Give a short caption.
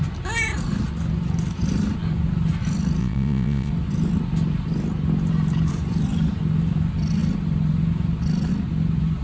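A nursing mother cat purring steadily while her six-day-old kittens suckle.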